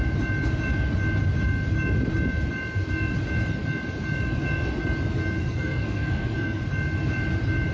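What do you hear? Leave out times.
Double-stack intermodal container train rolling past at close range: a loud, steady rumble of wheels and well cars on the rails. A steady high-pitched ringing tone runs over it.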